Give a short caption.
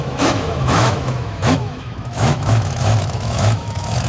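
Monster truck engine revving hard and dropping off over and over during a dirt-arena freestyle run, with repeated sudden throttle lifts.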